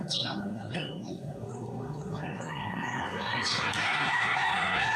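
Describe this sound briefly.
A rooster crowing now and then and chickens clucking, with small bird chirps, over a steady low hum.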